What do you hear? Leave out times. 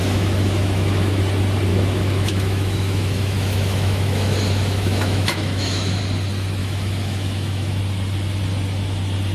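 Single-head edge milling machine running, its cutter milling the edge of a steel plate: a steady low motor hum under a constant cutting noise, with a couple of sharp ticks.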